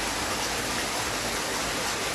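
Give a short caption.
Steady rushing noise of running water.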